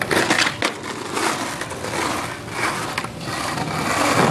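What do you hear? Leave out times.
Skateboard wheels rolling over rough asphalt, punctuated by several sharp clicks.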